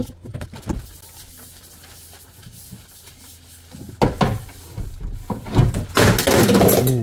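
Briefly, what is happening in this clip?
Scattered knocks and clunks of handling.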